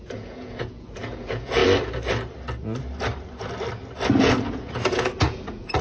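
Siruba T828-45-064M double-needle lockstitch industrial sewing machine being test-run in several short bursts, with clicks and knocks, after its slipped drive belt was refitted to clear an error 7. The loudest bursts come about one and a half seconds in and in a cluster near the end.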